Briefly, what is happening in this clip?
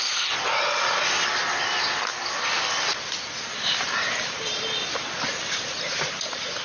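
Pestle pounding chilies and garlic in a stone mortar.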